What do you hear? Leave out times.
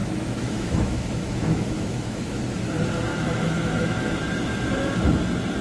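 Delhi Metro train running, heard from inside the carriage: a steady low rumble with occasional knocks.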